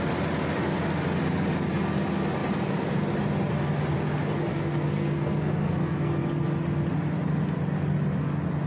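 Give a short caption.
Shantui SD16 crawler bulldozer's diesel engine running steadily while the dozer works soil.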